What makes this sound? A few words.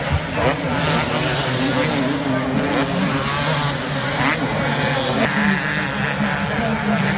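motocross bike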